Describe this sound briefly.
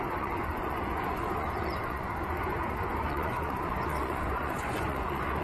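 Steady rushing outdoor noise with no distinct events.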